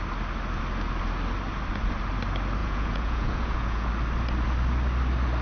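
Shallow gravel-bottomed stream flowing: a steady rushing with a deep rumble underneath, and a few faint ticks around the middle.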